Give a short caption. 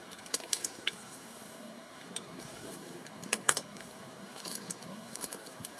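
Carving knife whittling wood by hand.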